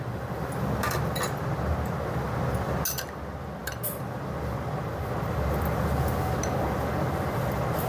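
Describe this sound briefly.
A steel spoon clinking against glass bowls while serving a milky pudding: about half a dozen scattered sharp clinks over steady background noise.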